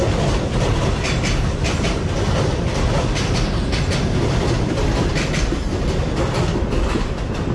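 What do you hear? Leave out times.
Subway train running past on an elevated steel structure: a steady rumble, with the wheels clattering over the rail joints.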